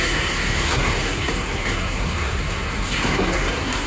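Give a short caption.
Speed chain conveyor line running: a steady mechanical rumble and chain rattle, with a few sharp knocks.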